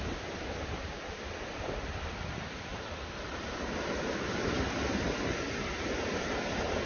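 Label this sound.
ocean surf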